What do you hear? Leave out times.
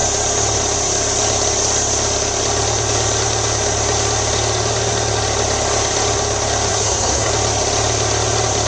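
BMW motorcycle engine idling steadily.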